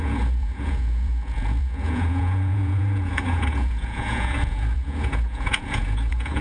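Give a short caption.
Off-road race vehicle's engine running hard under load, its pitch rising and falling with the throttle as it drives over rough ground, with knocks and rattles from the bumpy trail over it.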